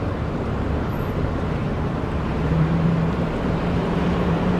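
Steady low rumbling background noise, with a faint low hum coming in about two and a half seconds in.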